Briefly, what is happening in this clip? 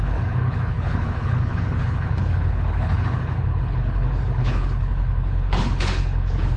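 The John Deere Gator TS's single-cylinder air-cooled engine running under throttle as the vehicle climbs its front wheels onto ramps, with a few knocks along the way.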